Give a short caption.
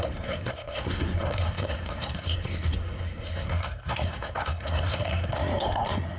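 A quick, irregular run of light clicks and taps from small balls being tossed, caught and knocked together in a child's hands.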